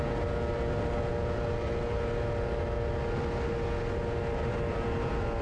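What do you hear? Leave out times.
Lambretta scooter engine running at a steady cruise, a held droning note over heavy wind rush on the microphone.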